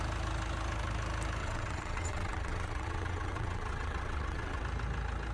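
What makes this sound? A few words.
tractor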